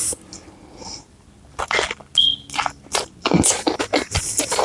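Close, faint mouth sounds of a person chewing a mouthful of soft-shell taco: scattered wet clicks and smacks with some crunch. They start about two seconds in, after a short quiet, and come thicker toward the end.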